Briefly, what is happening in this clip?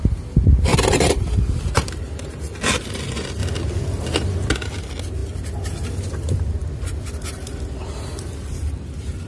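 Dry potting soil being scraped and scooped out of a flower pot by hand and with a small tool: irregular scrapes and rustles.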